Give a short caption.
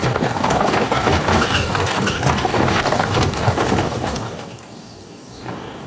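Horses and a carriage arriving over dirt, hooves and wheels clattering densely.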